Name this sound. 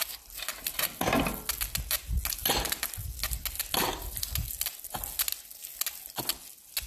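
crinkling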